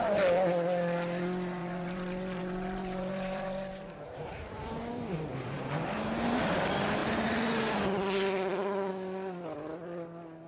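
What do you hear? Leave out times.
Rally cars passing at speed, one after another: engines revving hard, with the pitch climbing and dropping through gear changes, and tyres squealing and sliding. The sound swells and fades several times.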